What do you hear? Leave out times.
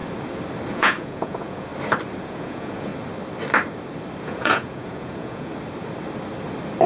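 Kitchen knife chopping through a carrot onto a wooden cutting board.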